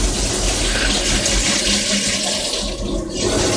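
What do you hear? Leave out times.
Kitchen tap running into a sink while a raw chicken is rinsed under the stream.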